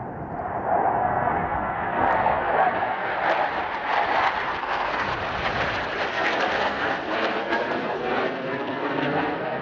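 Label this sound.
jet aircraft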